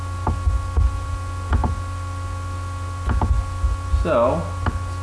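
Steady electrical mains hum on the narration track, broken by about five sharp clicks of a computer mouse as a line is drawn on the video. A brief murmur of voice comes near the end.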